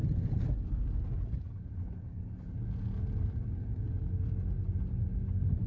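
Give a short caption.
Car driving on a dirt road, heard from inside the cabin: a steady low rumble of engine and tyres on the unpaved surface.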